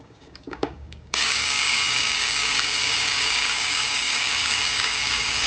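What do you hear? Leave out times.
Cordless electric screwdriver driving in the screws that close a pedestrian call button's housing: a short burst.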